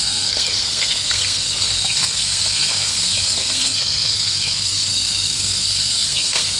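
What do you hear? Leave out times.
Insects droning in a steady, high-pitched chorus, with many short chirps and a few sharp clicks over it.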